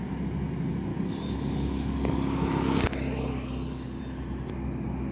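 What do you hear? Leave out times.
Highway traffic: a steady low hum of engines from approaching trucks and motorcycles.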